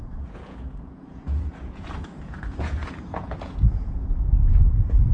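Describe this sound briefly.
Wind rumbling unevenly on the microphone.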